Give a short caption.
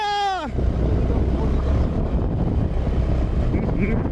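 Motorbike running on the move, with wind buffeting the microphone over a low, steady engine drone.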